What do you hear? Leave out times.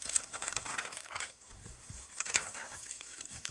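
Paper rustling as the pages of an assembly manual are leafed through and handled.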